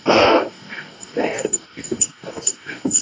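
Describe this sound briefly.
A man breathing hard from heavy kettlebell swings.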